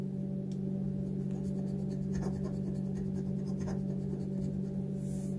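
A few faint scrapes of a metal bottle opener's edge across a lottery scratch-off ticket, the last a longer hiss near the end, over a steady low hum.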